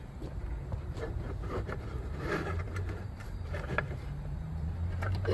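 Steel clamp bar and gloved hands knocking and scraping against a freshly sleeved Kawasaki 900 jet ski cylinder and the wooden deck as the sleeve is clamped down, with scattered clicks and a sharp metal knock near the end. A low hum runs underneath from about halfway.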